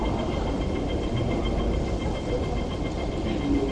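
Steady low rumble and hum of a West Rail Line train standing at the platform behind closed screen doors, with two faint, evenly pulsing high tones over the top.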